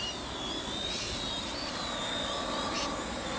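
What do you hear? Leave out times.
Parrot AR.Drone quadcopter in flight: its electric rotors whine steadily, the pitch slowly rising and falling as it is steered about.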